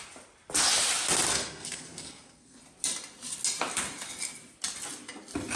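Canvas tool bag rustling as a Hypertherm Powermax plasma cutter is lifted out, then its cable and torch lead knocking and clattering against the unit and the concrete floor, and a heavier low thump near the end as the unit is set down.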